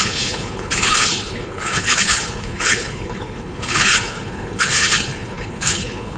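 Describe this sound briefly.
Carrot being twisted through a hand-held stainless steel spiral slicer, its blade shaving the carrot into spirals.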